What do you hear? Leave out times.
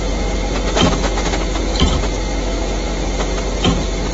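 A handful of short, light clicks at irregular intervals, about five in all, over a faint steady hum.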